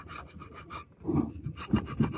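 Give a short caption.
Small hand tools scraping and rubbing on a paper loudspeaker cone, a thin blade picking at the centre around the voice coil, with scattered light clicks.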